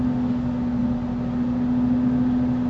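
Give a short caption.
A steady low hum on one pitch over faint background hiss, with no change in it.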